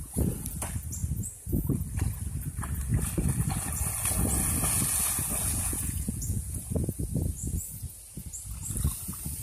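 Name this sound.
swimming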